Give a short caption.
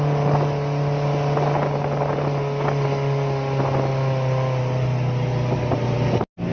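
Motor vehicle engine running steadily, heard from aboard, its pitch easing down slightly.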